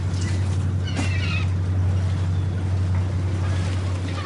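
A fishing cutter's engine running with a steady low drone, with gulls calling over it twice, once about a second in and again near the end.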